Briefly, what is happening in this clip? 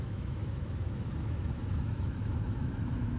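Class 37 diesel locomotive with its English Electric V12 engine, hauling a long train of box wagons past.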